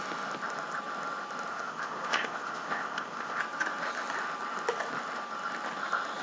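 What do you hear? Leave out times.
A metal fork clicking and scraping against a bowl as food is scooped up and eaten, a few small clicks spread through, over a faint steady high hum.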